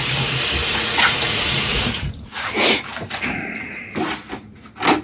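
Kitchen faucet running into the sink for about two seconds, then shut off, followed by a few brief knocks.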